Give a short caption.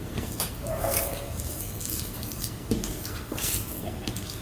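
Hand-eating sounds: fingers mixing and squeezing rice with mashed bhorta on a steel plate, and mouthfuls being eaten, heard as irregular short wet clicks and smacks over a faint low hum.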